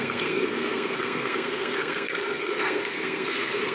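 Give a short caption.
Dry leaf litter crackling and rustling now and then as macaques shift about on it, over a steady outdoor background hiss.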